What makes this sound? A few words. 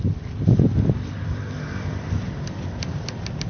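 engine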